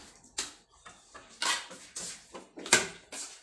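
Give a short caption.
Steel plastering trowel working cement mortar against a metal hawk and the block wall.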